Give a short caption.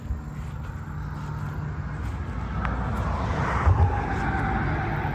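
A motor vehicle running steadily with a low hum and rumble.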